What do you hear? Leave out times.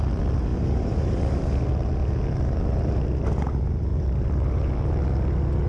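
Touring motorcycle riding at road speed: heavy wind rumble on the microphone over the steady engine.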